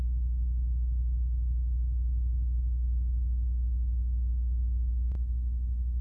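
Steady low electrical hum on an otherwise empty soundtrack, with two short clicks about a second apart near the end.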